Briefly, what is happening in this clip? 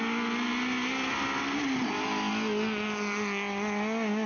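Suzuki Swift rally car's engine revving hard on a tarmac special stage, its note rising and falling over and over with throttle and gear changes.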